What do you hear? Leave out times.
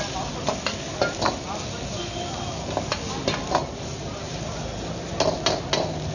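Chilli chicken stir-frying in a wok, sizzling steadily, while a long steel ladle scrapes and knocks against the wok in irregular sharp clicks.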